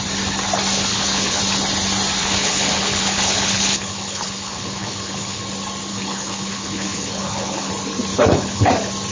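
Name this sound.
boiling gravy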